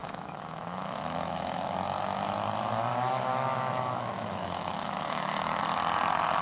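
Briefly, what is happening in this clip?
The engines and propellers of a four-engine radio-controlled B-17 scale model running at low throttle as it taxis, a hum that grows louder as it comes closer.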